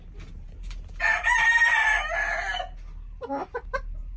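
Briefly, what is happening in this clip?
Chicken calling.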